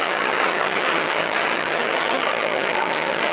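Spectators applauding steadily after a point.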